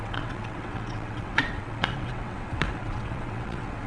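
Three sharp clicks, spaced about half a second to a second apart, over a steady low hum of background noise.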